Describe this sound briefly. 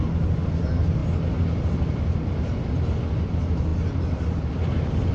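Steady low rumble of a bus's engine and tyre noise heard from inside the cabin while cruising at highway speed.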